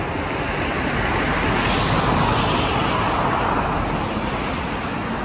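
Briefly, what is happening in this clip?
Distant city traffic hum.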